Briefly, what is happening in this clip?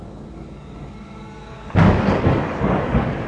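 Thunderstorm.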